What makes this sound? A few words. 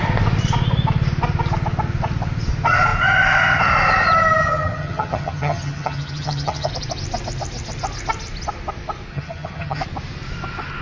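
rooster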